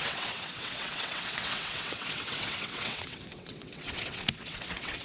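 Dehydrated ground beef and vegetables poured from a plastic zip-top bag into a pot of boiling water on a gas canister camp stove. There is a steady hiss of stove and bubbling water with crinkling and crackling, easing a little past halfway, and a sharp click near the end.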